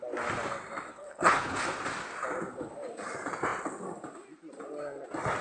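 People talking, not the narrator's Hindi, with one sharp knock a little under one and a half seconds in.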